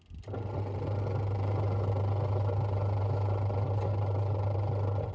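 Semi-automatic twin-tub washing machine's wash motor and gearbox running after the wash timer is switched on: a loud, deep steady hum with a rougher noise over it, starting about half a second in and stopping shortly before the end.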